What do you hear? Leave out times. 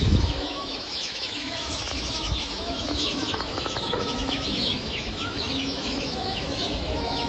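Birds chirping and pigeons cooing in the quiet open air.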